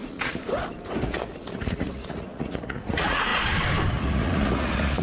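Scattered knocks, then about three seconds in a vehicle engine starts and keeps running.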